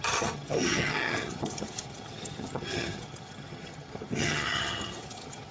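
Hand cable cutters gnawing through heavy 2-gauge copper battery cable, with faint scattered clicks as strands give. Two long, effortful breaths out, one near the start and one about four and a half seconds in, from squeezing the cutters.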